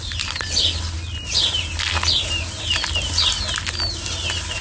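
Birds chirping over and over, short falling chirps several times a second, with a few scratchy strokes of a twig broom sweeping cut grass over dry ground.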